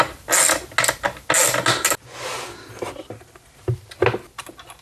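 Hands working the terminal hardware and lid of a metal-cased lithium battery while the terminal studs are being taken off: about five short scraping rattles in the first two seconds, then a couple of light clicks near the end.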